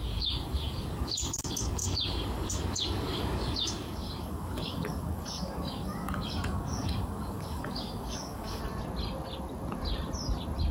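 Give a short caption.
Small garden birds chirping, a quiet run of short, high notes repeated over and over. Later the chirping gives way to a low rumble with a few sharp clicks.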